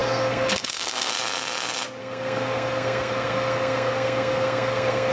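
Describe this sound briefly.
Electric arc welder tack-welding two-inch steel angle iron: the steady crackling buzz of the arc with a low electrical hum, broken by two short pauses between tacks.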